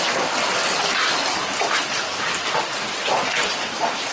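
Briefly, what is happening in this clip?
Rain.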